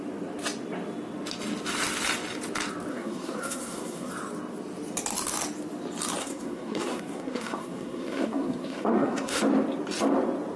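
Close-up chewing of crunchy food: scattered crisp crunches, then a steady run of chewing strokes about one every half second near the end. A faint steady hum runs underneath.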